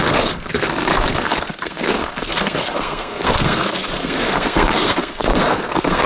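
Footsteps of crampon-clad mountaineering boots crunching on hard snow and ice, coming at an uneven pace as the climber descends.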